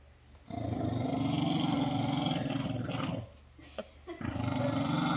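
Corgi growling low at a larger dog, a warning growl in defence of baby squirrels beside her: one long growl starting about half a second in, then another after a short pause.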